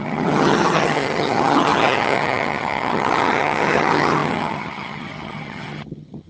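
Highway traffic passing close by: several vehicles rush past one after another in rising and falling swells, then the sound drops off suddenly near the end.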